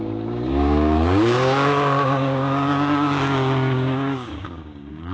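Can-Am Maverick side-by-side accelerating away hard under full throttle. The engine climbs in pitch over about a second, holds high for about three seconds, then drops off as the throttle is lifted, with a brief rise again near the end.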